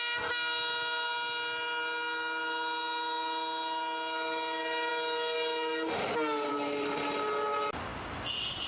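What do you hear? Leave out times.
Bangladesh Railway diesel locomotive's horn sounding one long, loud blast as the train approaches and passes.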